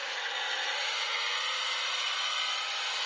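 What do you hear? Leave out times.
Electric drive motors of radio-controlled model construction machines whining steadily, the pitch wavering up and down as they are worked.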